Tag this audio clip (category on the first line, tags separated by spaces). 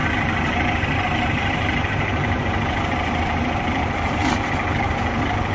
Sound effects > Vehicles
finland hervanta